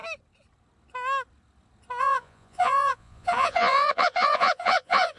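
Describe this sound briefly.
Hand-blown Canada goose calls, loud and close, run together in fast strings of clucks and honks in several long bursts with short breaks: hunters calling to Canada geese coming in to the decoys.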